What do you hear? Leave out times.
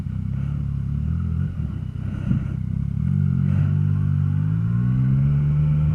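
Motorcycle engine idling.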